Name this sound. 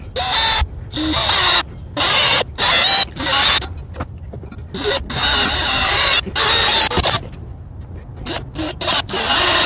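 power drill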